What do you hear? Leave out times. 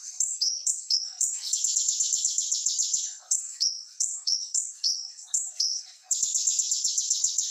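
Caged male kolibri ninja (purple-throated sunbird) singing in rapid bursts.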